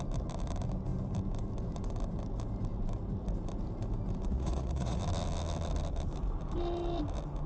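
A car driving, heard from a dashboard camera inside the cabin: a steady low engine and road rumble with frequent small clicks, and a short beep about six and a half seconds in.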